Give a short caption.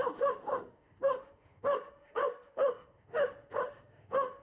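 A dog barking repeatedly.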